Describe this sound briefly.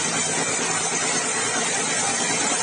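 Sawmill vertical band saw running, its motor humming steadily while the blade cuts through bengkirai timber.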